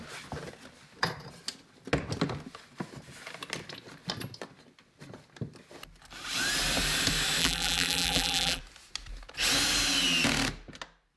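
Hard clunks and knocks as the diesel heater unit is handled and set down into a plastic case, followed by a cordless drill running in two bursts: a longer one of about two and a half seconds, then a second of about a second.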